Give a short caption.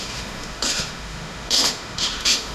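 Metal tongs clinking against a wok as cooked crabs are lifted out.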